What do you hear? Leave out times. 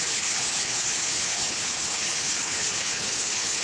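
Artificial rockery waterfall, water falling into a pond as a steady rushing hiss.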